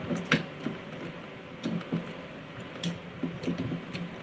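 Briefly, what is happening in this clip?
Close-up eating sounds: chewing and small wet smacks, with scattered light clicks as fingers pick at grilled fish on a plate, over a steady faint hum.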